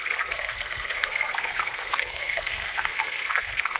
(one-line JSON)
{"title": "1745 N Spring Street #4 - Water Spring on Owens Lake", "date": "2022-08-24 12:00:00", "description": "Metabolic Studio Sonic Division Archives:\nWater spring on Owens Dry Lake. Recorded with H4N stereo microphones and 1 underwater microphone", "latitude": "36.48", "longitude": "-118.03", "altitude": "1090", "timezone": "America/Los_Angeles"}